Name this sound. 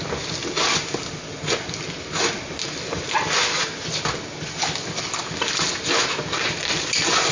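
slime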